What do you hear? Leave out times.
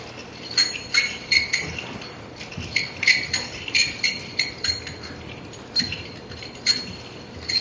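Irregular clinks and taps of small hard objects, with short bright ringing.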